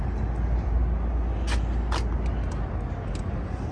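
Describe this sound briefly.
Steady low rumble of heavy truck diesel engines running, with a few short sharp clicks.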